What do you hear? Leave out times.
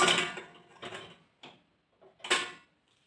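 Metal pots and pans clanking against the wire lower rack of a dishwasher as they are loaded.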